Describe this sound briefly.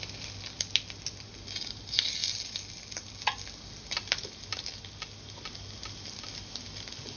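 Pork slices sizzling on a hot electric grill plate, with frequent short clicks and taps of wooden chopsticks against the plate as the slices are turned.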